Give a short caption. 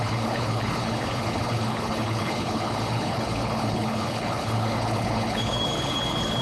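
Dishwasher motor running with a steady hum under a swishing water noise.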